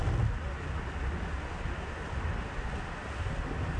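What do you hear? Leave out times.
Wind buffeting the microphone from a moving car, over steady road and tyre noise.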